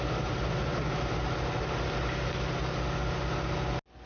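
Steady electrical hum of the high-voltage power supply driving a Lichtenberg wood burn, with a faint hiss over it, until it cuts off abruptly at the end.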